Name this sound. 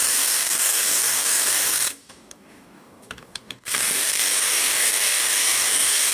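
electric ratchet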